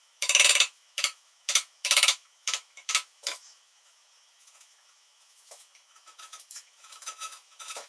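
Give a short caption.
A marking knife drawn again and again along a line across a wooden workpiece, scoring the layout line deeper.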